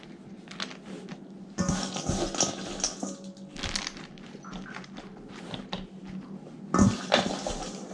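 Kitchen handling sounds as the last baked cake layer is laid onto the cream filling: scattered rustles and light clinks and knocks of dishes and utensils, with a louder clatter about six and a half seconds in.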